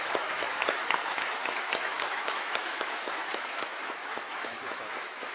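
Applause: many hands clapping in a dense patter, with a few louder claps in the first couple of seconds, easing off a little toward the end.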